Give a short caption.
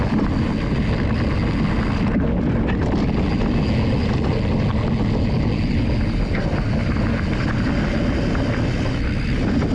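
Wind buffeting the microphone of a handlebar-mounted action camera, with the rumble of a knobby fat tyre rolling over a dirt and gravel trail; a loud, steady noise with a deep rumble throughout.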